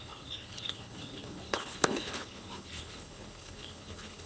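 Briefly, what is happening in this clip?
Chickens clucking and chirping in quick runs of short high notes, over the low rumble of a pot of soup at a hard boil, with a few sharp knocks.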